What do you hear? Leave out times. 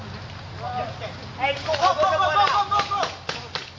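Paintball game.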